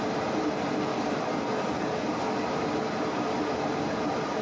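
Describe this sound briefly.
Yurikamome rubber-tyred automated guideway train heard from on board while running: a steady running noise and hum.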